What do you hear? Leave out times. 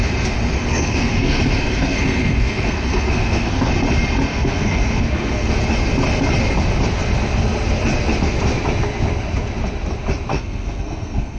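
Double-deck passenger coaches rolling past close by, their wheels clacking over the rail joints.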